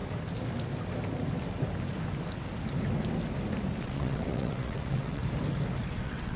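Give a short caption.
Rain and wet-road noise over the low rumble of a BMW M550i's twin-turbo V8 as the car drives, with scattered small ticks of raindrops.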